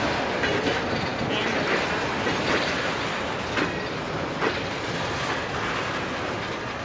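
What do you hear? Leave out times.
Freight train's tank cars rolling past.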